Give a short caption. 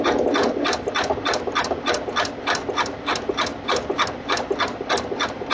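Janome MC9450 computerized sewing machine sewing a dense satin stitch, a narrow zigzag at a very short stitch length, at a slow steady speed.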